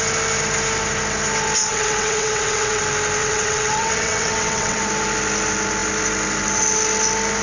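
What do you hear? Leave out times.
Farm tractor engine running steadily, with a steady high whine over the engine sound.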